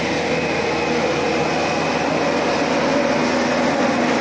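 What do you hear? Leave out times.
Double-stage plastic recycling extruder plant running.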